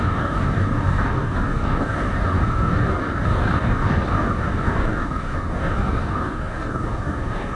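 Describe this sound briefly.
Suzuki DR650's single-cylinder engine running steadily on the move along a gravel road, with road and wind noise.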